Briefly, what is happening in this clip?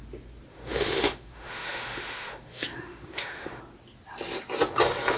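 Glass noodles being slurped from a bowl of hot pot.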